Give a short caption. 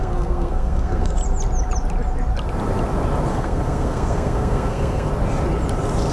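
Steady low rumble of a narrowboat's diesel engine running as the boat cruises slowly.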